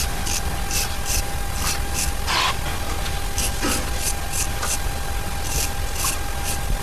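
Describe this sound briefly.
A straight razor scraping through wet hair on a scalp during a head shave: short, crisp strokes in quick irregular runs.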